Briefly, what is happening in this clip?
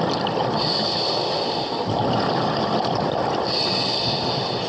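A diver breathing underwater through a scuba regulator.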